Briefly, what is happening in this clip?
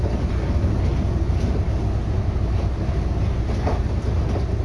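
Tokyo Monorail car running at speed, heard from inside: a steady low rumble from its rubber-tyred bogies on the concrete guideway beam.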